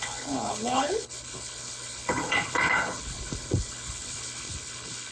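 Ground beef sizzling as it browns in a frying pan while being stirred, with a few short clinks and a knock about two and a half to three and a half seconds in.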